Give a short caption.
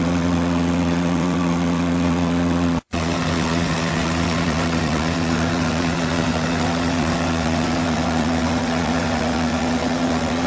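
Van's RV-6 light airplane's piston engine and propeller droning steadily at cruise, heard inside the cockpit.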